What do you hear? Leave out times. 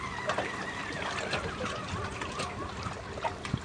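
Lake water lapping and trickling against rocks and a wooden dock, with a steady hum from a 1/10-scale RC rock crawler's electric motor.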